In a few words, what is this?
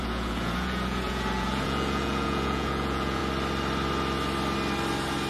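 tractor engine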